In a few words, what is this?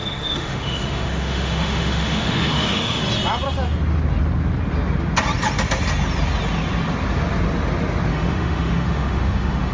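car engine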